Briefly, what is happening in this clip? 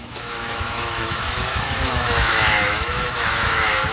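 Quick rubbing strokes of hand sanding on fibreglass body filler.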